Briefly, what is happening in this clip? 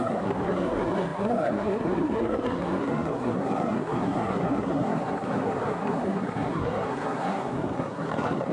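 Zetor Crystal 10145 Turbo tractor's turbocharged diesel engine running hard under load.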